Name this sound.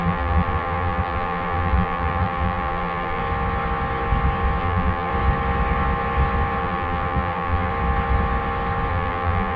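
hum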